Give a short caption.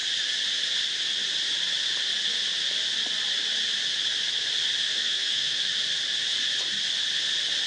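Steady, unbroken chorus of insects: a constant high-pitched buzzing hiss that keeps the same level throughout.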